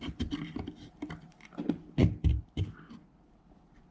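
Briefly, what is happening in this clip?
Irregular clicks, small knocks and scraping from handling an electric radiator fan motor's magnets and steel housing as the motor is put back together.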